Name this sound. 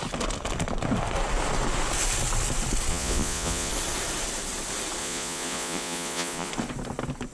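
pouring seed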